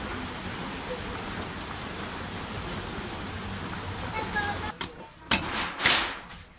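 A steady hiss that cuts off about four and a half seconds in, followed by a few sharp clanks and a brief scraping rattle as an aluminium pressure-cooker lid is picked up and handled.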